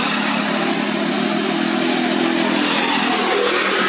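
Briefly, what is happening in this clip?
A motor vehicle passing by.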